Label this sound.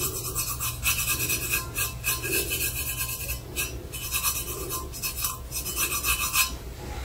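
finger rubbing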